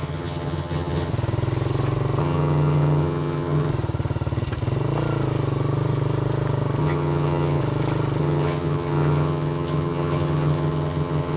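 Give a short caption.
Motorcycle engine running steadily while riding.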